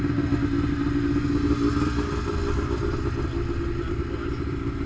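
Snowmobile engines running steadily at low revs, with an even, unchanging hum.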